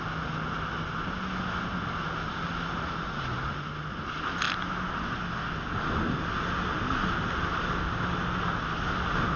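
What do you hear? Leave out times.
Jet ski engine running at speed.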